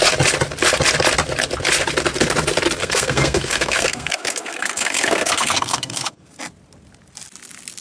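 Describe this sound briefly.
Slime being poked, squeezed and kneaded by hand: dense rapid sticky clicks and pops, broken by a few short gaps.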